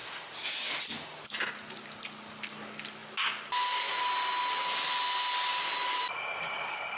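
Cordless stick vacuum cleaner switches on suddenly about four seconds in and runs with a steady high whine. A couple of seconds later it drops to a quieter hum at a different pitch. Before it come a few short clicks from eating pasta with chopsticks from a ceramic bowl.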